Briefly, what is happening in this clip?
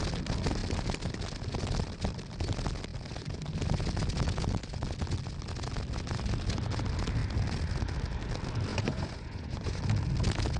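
Wind buffeting the microphone of a camera on a moving bicycle, a loud steady rumble, with road traffic passing.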